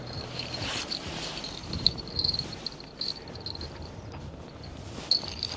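Small bite-alarm bells on a bottom fishing rod jingling faintly with a thin, high ring that swells and fades as they are put on the rod, with a couple of sharp clicks about two seconds in and again near the end.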